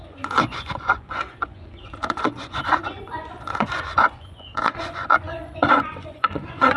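Kitchen knife chopping red chili peppers on a wooden cutting board: irregular short knocks of the blade hitting the wood, about two a second.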